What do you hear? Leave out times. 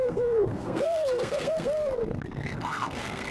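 Steady rushing noise of a Mack spinning coaster car riding its steel track at speed, with wind on the microphone.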